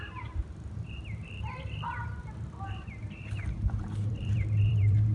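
A bird chirping over and over, short falling chirps about every half second. A low steady hum grows louder in the second half.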